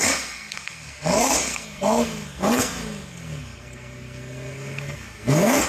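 BMW M3 E92's 4.0-litre V8 with an Akrapovič exhaust, revved while stationary. Four short, sharp throttle blips in quick succession, each rising and falling back, settle to idle, then one longer rev comes near the end.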